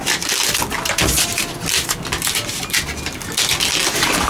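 Dead bark being stripped by hand from a palo de Brasil (Dracaena fragrans) stem: irregular dry crackles and short tearing snaps. The bark comes away easily, a sign that the stem has died.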